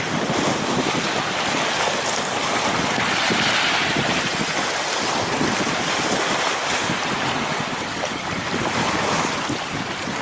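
Small waves washing against the shore, with wind buffeting the microphone; one wave washes in louder about three and a half seconds in.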